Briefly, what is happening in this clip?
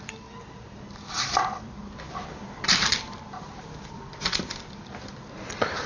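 A knife cutting young onions on an end-grain wooden chopping board.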